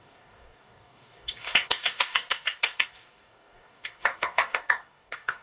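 Cockatoo making rapid runs of short clicking, chattering sounds in three bursts: a longer one about one and a half seconds in, then two shorter ones near the end.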